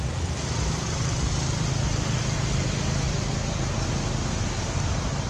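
Steady outdoor background noise: a constant low rumble with a hiss over it and no distinct events.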